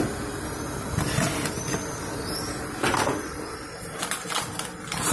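Plastic pet-food packaging being handled in a cardboard box: a large dry-food bag and foil wet-food pouches lifted and shuffled, giving scattered rustles with a few sharper crinkles.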